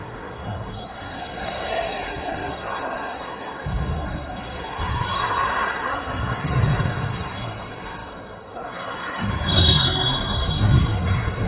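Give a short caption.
Youth volleyball play in a large sports hall: the ball is struck and bounces on the court with dull thumps. Players' voices call and shout, and the hall makes them ring.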